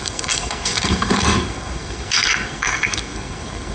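Light plastic handling: a soft rustle about a second in, then two quick clusters of small clicks and clinks as a small clear plastic pot is twisted open.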